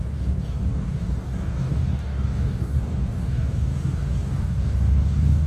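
Low steady outdoor rumble that swells about four and a half seconds in.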